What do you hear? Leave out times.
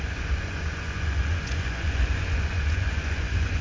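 Yamaha Fazer 250's single-cylinder engine, wind and wet-tyre noise while riding at speed, muffled through a GoPro's sealed waterproof housing.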